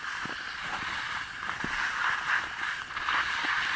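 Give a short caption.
Skis scraping and carving on packed snow during a downhill run, a hiss that swells and fades irregularly, with wind buffeting the microphone in low rumbles.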